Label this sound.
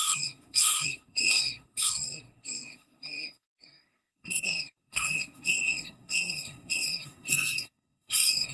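animal call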